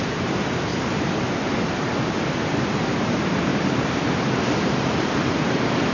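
Strong wind blowing steadily, a constant rushing hiss.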